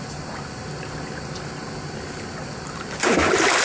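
A spear thrust into shallow creek water: a sudden loud splash about three seconds in, after a faint steady trickle of the stream.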